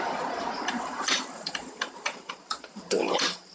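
Scattered sharp plastic clicks and taps, about seven in all, the two loudest about a second in and near the end, as fingers press a replacement encoder disc onto the paper-feed gear of a Canon iP2770 inkjet printer. A short scrape sits around the last loud click.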